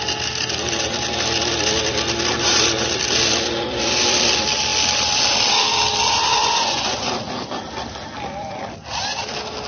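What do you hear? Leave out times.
Small electric drive motors and gearboxes of a radio-controlled model bulldozer whining and whirring as it pushes soil and rocks with its blade, the pitch wavering with the load.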